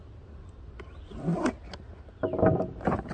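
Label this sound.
cardboard box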